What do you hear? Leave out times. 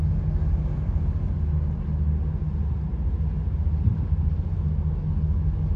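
Boat engine running steadily: a low drone with a faint higher hum above it.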